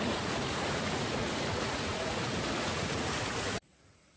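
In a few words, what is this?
river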